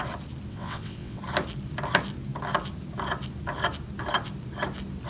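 Metal barrel of a Bunsen burner being screwed counterclockwise by gloved fingers: a string of faint, irregular clicks and scrapes from its threads, about two a second. The turning raises the barrel and opens the air vent.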